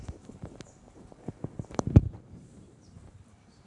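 Irregular knocks and taps on a hard surface. The loudest is a pair of heavy thumps about two seconds in, and it goes quieter near the end.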